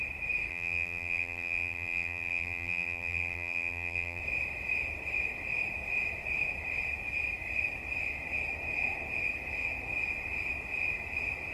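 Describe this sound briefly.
A cricket chirping continuously: a high, steady trill that pulses rapidly and evenly.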